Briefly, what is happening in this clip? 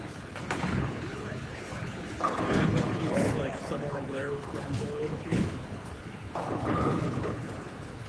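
Bowling alley noise.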